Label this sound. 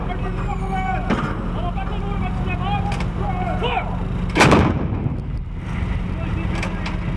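howitzer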